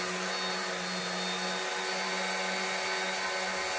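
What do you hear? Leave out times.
Handheld electric detail sander with a triangular pad running steadily against an aluminum truck wheel: a constant motor hum with a high hiss as 220-grit paper sands a stained, corroded spot on the hub face.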